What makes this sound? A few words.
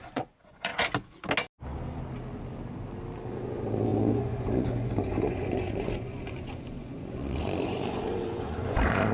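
car engine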